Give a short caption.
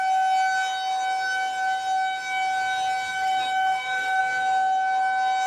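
Federal Signal 2001-SRN electromechanical rotating siren sounding its steady alert tone, one unbroken pitch held throughout while the horn turns.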